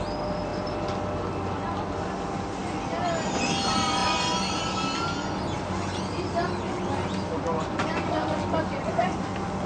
Gare de la Part-Dieu, Lyon, France - Platform ambience at the station
Trains annoucement, TGV coming on the Platform.
Tech Note : Sony PCM-M10 internal microphones.
France métropolitaine, France, July 2022